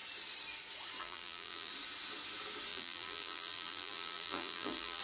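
Steady watery hiss of liquid running or fizzing, which cuts off suddenly a little over five seconds in.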